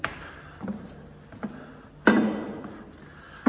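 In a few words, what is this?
footsteps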